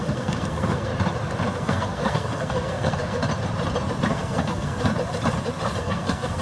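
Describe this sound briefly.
Quarry Hunslet 0-4-0 saddle-tank steam locomotive working a passenger train, its running noise steady throughout.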